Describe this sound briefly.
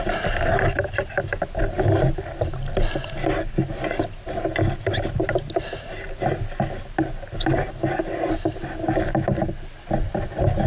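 Underwater sound picked up by a camera in a waterproof housing while a spearfisher swims with a speargun: a muffled rushing of moving water, broken by many sharp clicks and knocks.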